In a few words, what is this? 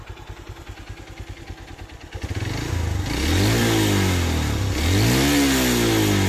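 motorcycle engine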